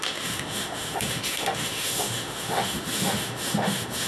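Hand brayer rolling back and forth across paper with a faint rubbing rasp, in repeated strokes about twice a second, laying down a gradient of ink.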